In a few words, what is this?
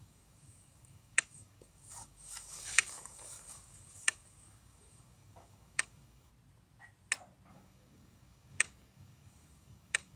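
ticking, slingshot impact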